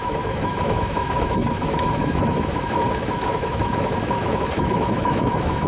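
Cable-hauled balance plough being drawn past on its steel wire rope, rattling and clanking over the ground, with a steady high whine.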